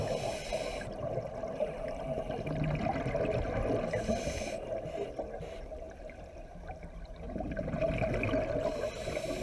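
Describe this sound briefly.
Scuba diver breathing through a regulator underwater.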